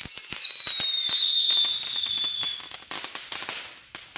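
Small category 1 whistling fireworks going off: two high whistles fall in pitch over about three seconds. Rapid sharp crackling pops run alongside them and carry on after the whistles fade.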